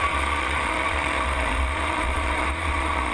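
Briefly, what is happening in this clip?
Racing jet boat engine heard from the open cockpit.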